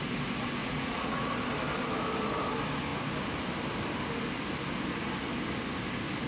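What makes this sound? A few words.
ambient noise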